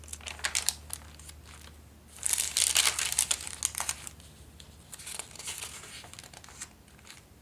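Paper pages of a handmade junk journal being turned and handled: irregular crinkly rustling of stiff paper, loudest about two and a half seconds in, with smaller rustles before and after.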